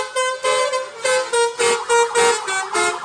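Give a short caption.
Bus telolet horn, a multi-trumpet air horn, playing a fast tune of stepped notes that switch rapidly on and off.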